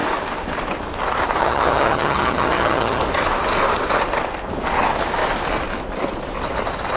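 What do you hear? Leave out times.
Skis sliding and carving down a groomed piste: a steady, loud rushing scrape, with wind on the microphone.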